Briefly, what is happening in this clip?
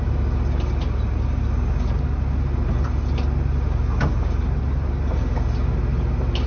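Motor grader's diesel engine running steadily, with a few short knocks.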